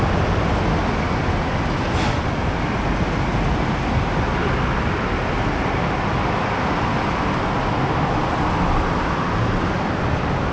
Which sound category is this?
Soundscapes > Urban